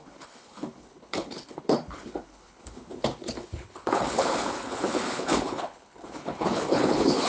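Cover of an inflatable hot tub being taken off and handled: scattered clicks and knocks, then stretches of dense rustling from about halfway through, broken by a short pause.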